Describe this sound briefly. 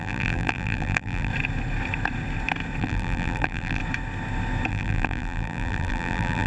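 Rainbow Skyreach Bush Cat light sport aircraft's engine and propeller at full throttle, heard from inside the open cockpit through the takeoff roll and climb-out.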